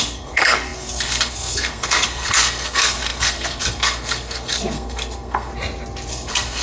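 Irregular light taps and clicks of food being handled and prepared on a kitchen counter, with a couple of sharper knocks about half a second in.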